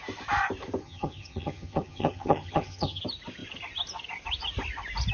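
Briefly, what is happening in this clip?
Farmyard chickens.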